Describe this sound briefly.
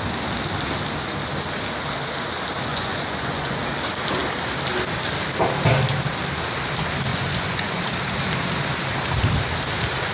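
Heavy rain falling steadily onto a flooded yard and rooftops.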